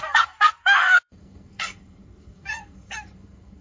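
About a second of loud gagging from a calico cat that stops abruptly, then three short, quieter meows from a tabby cat.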